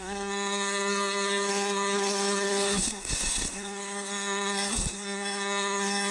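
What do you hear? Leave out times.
Single-pulse MIG welding arc on aluminum with 0.035 in 4043 wire from a Yeswelder Firstess DP200: a steady buzzing from the high-frequency current pulsing, with scattered crackles of spatter.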